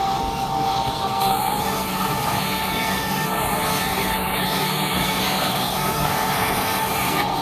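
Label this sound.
sawmill saw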